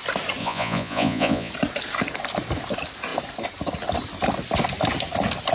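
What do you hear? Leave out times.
Wild boar eating wet feed from a metal bowl: fast, continuous chomping and slurping.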